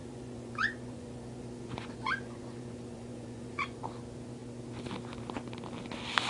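A small dog giving three short, high-pitched whining squeaks about a second and a half apart, each sliding in pitch. Near the end come scratchy rustling and a louder scrape close to the microphone as the dog moves against it.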